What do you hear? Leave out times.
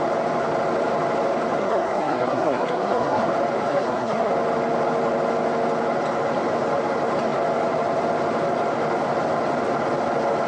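Milling machine running steadily while it bias-bores the valve port bowls of a cast-iron Cummins 5.9 cylinder head.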